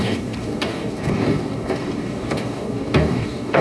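A utensil stirring zucchini fritter batter in a mixing bowl: faint, irregular clicks and knocks against the bowl's side, about five or six in all.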